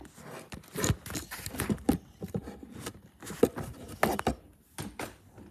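Irregular knocks, taps and rustling of a phone being handled and covered right at its microphone, fabric brushing over it between the knocks.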